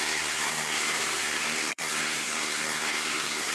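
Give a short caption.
Milwaukee M18 Fuel quarter-inch hex impact driver (2853-20), fitted with a half-inch anvil, hammering continuously as it drives a large lag screw into solid wood under heavy load.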